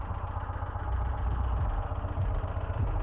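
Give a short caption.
Fiat 126p's air-cooled two-cylinder engine idling, picked up close and loud.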